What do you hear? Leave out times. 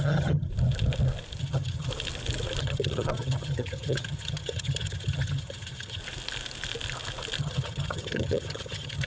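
Underwater water noise picked up through an action camera's housing: a steady hiss with scattered clicks and knocks.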